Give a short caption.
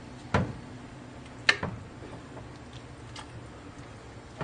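Wooden spoon stirring a pot of brothy soup, knocking irregularly against the pot's sides and bottom.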